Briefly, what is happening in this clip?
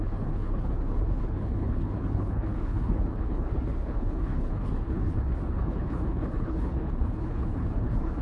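Road noise inside a car cruising on a motorway at a steady 60 mph: a continuous low rumble of tyres and engine, even in level.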